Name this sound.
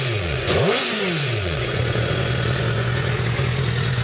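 motorcycle exhaust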